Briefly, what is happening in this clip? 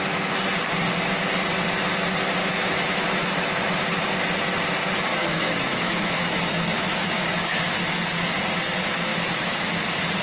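Bosch POF 1400 ACE router running steadily under a benchtop router table.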